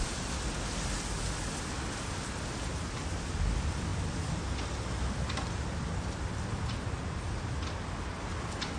Windy day in Beaulieu Gardens - midday bells
Windy day at the Beaulieu Estate in the New Forest, UK. You can hear leaves on the ground moving around, wind in the trees and plants and the clock tower ringing 12 bells for midday.
Rode SVMX into Tascam DR-22WL
gale, gusts, wind, beaulieu, lunchtime, midday, forest, bells, new, trees, clock, weather, windy, uk